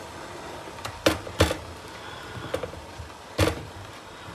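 Pork cutlet being pressed and turned in flour in a stainless steel tray: quiet handling with three sharp knocks, two close together about one and a half seconds in and one near the end.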